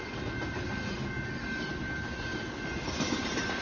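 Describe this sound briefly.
A BNSF GE ET44C4 freight locomotive sounds its horn as it approaches.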